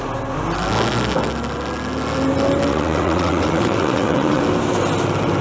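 Side-loading garbage truck's diesel engine accelerating as the truck pulls away from an emptied bin, its pitch climbing about two seconds in and then holding steady.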